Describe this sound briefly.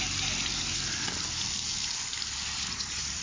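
Water rushing from a coin-operated service-point tap through a garden hose.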